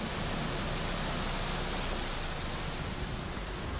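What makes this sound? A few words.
stream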